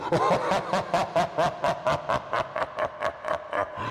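A person laughing in a rapid, even run of 'ha's, about five a second.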